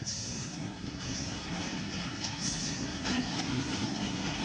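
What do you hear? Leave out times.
Pakistan Railways HBU-20 diesel locomotive and its coaches passing slowly, the engine running under the steady rumble of the train, with irregular clacks as the wheels cross rail joints.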